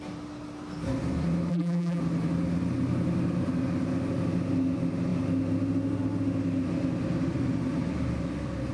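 Whipple-supercharged 416 cubic inch Chevy LS V8 on an engine dyno starts up about half a second in, then runs steadily.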